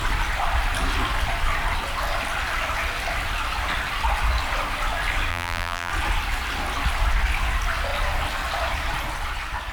Wladyslawowo, Chlapowski alley
a creak flowing in a tunnel in Chlapowski alley